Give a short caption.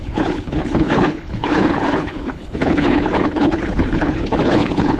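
Wind buffeting an action camera's microphone on a mountain bike descending a steep trail, mixed with tyre noise on dirt and the bike rattling over rough ground. The noise is loud and continuous, broken by many small knocks.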